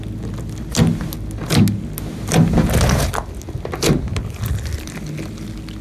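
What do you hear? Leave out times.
Large mixed slime being squeezed, stretched and kneaded by hand, giving irregular sticky pops and crackles.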